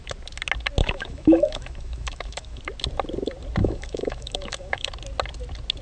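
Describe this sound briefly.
Underwater sound picked up by a camera submerged in moving water: a low rumble with many irregular clicks and ticks and a few short gurgles.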